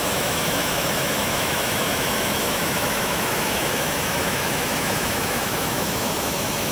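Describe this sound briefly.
Rain-swollen creek rushing over rock cascades and rapids: a steady wash of white water.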